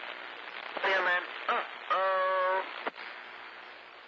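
A CB radio receiving another station: brief, unclear words and then a drawn-out voice sound come through over steady radio static. After that the transmission ends with a click about three seconds in, leaving only static hiss.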